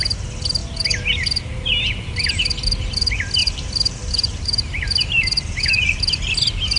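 Outdoor ambience of crickets chirping steadily at about three chirps a second, with other scattered high chirping calls and a low rumble of background noise underneath.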